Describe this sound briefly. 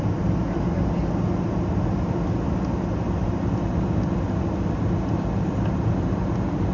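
Steady low drone inside an airliner cabin in flight: engine and airflow noise heard at a window seat.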